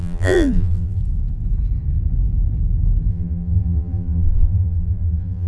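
Steady low rumble of a car driving slowly, heard from inside the cabin. About half a second in there is a short sound that falls in pitch.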